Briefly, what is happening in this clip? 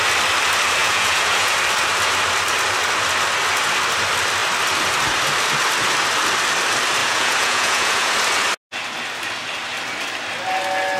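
Lionel model train running on its track: a steady rumble and rattle of wheels on the rails.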